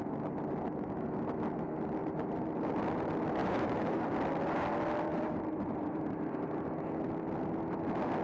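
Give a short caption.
Motorcycle engine running at highway speed with wind rushing past.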